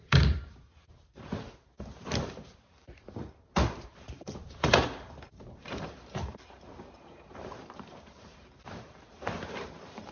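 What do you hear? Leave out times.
Bags and packing gear being put down and handled on a wooden floor: a string of thuds and knocks.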